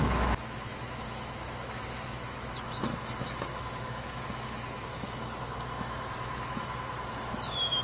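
Crane truck's engine running steadily with a hum, cutting off suddenly about half a second in. Then a quiet outdoor background with a few faint clicks and a bird chirping briefly near the end.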